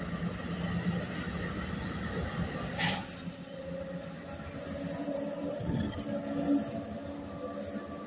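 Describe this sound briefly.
NJ Transit push-pull train of bilevel coaches, pushed by an ALP-46A electric locomotive, departing past the platform. A low steady rumble.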